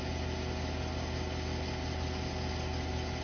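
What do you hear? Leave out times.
Ditch Witch FX30 vacuum excavator's Kubota D1105 three-cylinder diesel engine idling steadily.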